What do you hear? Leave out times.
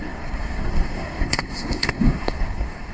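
Computer mouse clicks.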